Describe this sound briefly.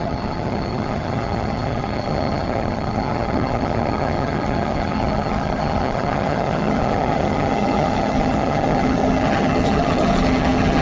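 Diesel engines of a pair of Norfolk Southern locomotives running light.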